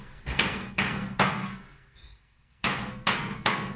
Sound from a blacksmith hitting metals with hammer.